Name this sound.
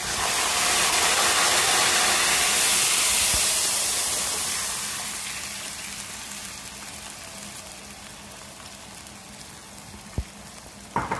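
sizzling pan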